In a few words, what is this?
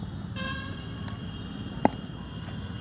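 cricket bat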